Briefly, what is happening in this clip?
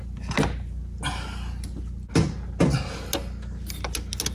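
Ratchet and socket on an extension working the thermostat housing bolts loose: scattered metal clicks and clinks of the tool, over a steady low hum.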